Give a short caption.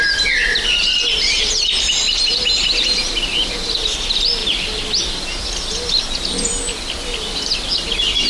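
Several songbirds singing at once: a steady, overlapping mix of quick high chirps and trills, with lower whistled notes now and then, over faint outdoor background noise.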